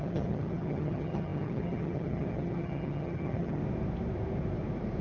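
Steady running noise of a Class 350 Siemens Desiro electric multiple unit in motion, heard from inside the passenger saloon: the even din of wheels on rails and running gear.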